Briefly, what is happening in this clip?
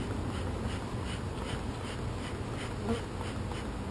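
Steady low buzzing of many agitated honey bees around a hive broken open by a bear.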